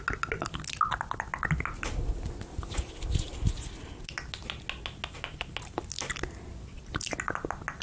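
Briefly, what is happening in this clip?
ASMR mouth sounds made right at the microphone: rapid, irregular wet clicks, tongue clicks and lip smacks in dense flurries.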